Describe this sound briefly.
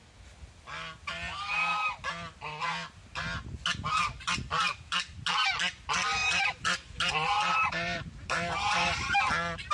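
Domestic geese honking.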